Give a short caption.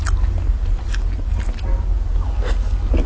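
Close-up eating sounds of a person taking a spoonful of chocolate Oreo cream cake: scattered wet mouth clicks and smacks of chewing and biting, over a steady low hum.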